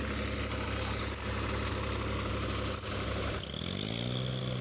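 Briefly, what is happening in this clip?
Diesel engine of a New Holland TT 55 tractor running while it is stuck in mud.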